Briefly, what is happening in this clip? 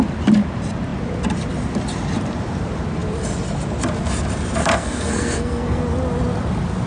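Wooden top bars of a beehive knocking and clattering as they are handled.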